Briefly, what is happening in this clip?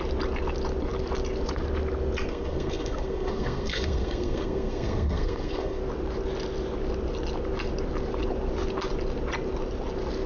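A person chewing fried fish and rice with loud lip smacking, full of short, wet mouth clicks, close to a clip-on microphone.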